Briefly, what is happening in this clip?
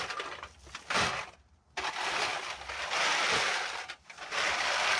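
Plastic trash bags full of aluminum cans being handled and shifted.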